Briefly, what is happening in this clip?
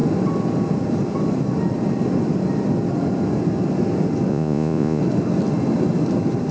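Cabin noise of an Airbus A330-300 taking off: the twin jet engines at takeoff power make a loud, steady roar with a steady whine above it, continuing unchanged through liftoff into the initial climb.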